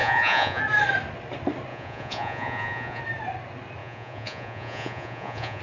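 A rooster crowing faintly in the background, two drawn-out calls, the first about half a second in and the second around three seconds in. A brief louder noise comes at the start.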